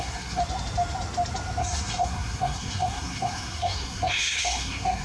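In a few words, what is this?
bird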